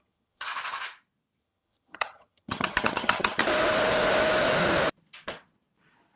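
Random orbital sander with a dust-extraction hose sanding a purpleheart wood panel: a loud steady whirring hiss with a held hum, preceded by a rapid clatter as it starts, then cutting off suddenly. A shorter hiss comes about half a second in.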